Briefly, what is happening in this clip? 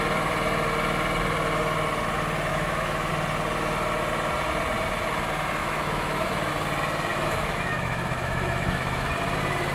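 Wood-Mizer LT35HD portable band sawmill running steadily as its band blade saws along a red oak log.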